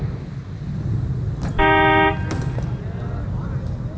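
Street traffic rumble with a vehicle horn sounding once, a steady note lasting about half a second, about two seconds in.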